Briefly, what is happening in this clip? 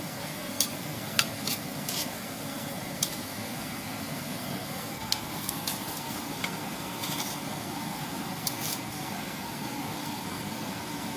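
Corn kernels frying in a pan over a steady low hum, with metal tongs clicking and scraping against the pan every so often.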